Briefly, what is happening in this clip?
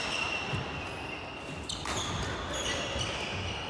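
Badminton rally: several sharp racket strikes on the shuttlecock and high squeaks of court shoes on the wooden floor.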